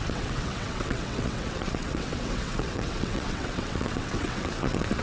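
Rain falling on an umbrella held overhead: a steady hiss of rain with many irregular taps of drops striking the canopy.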